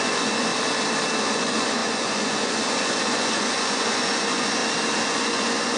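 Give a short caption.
Hoover MAXExtract SteamVac Dual V carpet extractor running steadily, its suction pulling through the hose and hand tool as the tool is worked over wet carpet. An even rush of air with a couple of constant tones held through it.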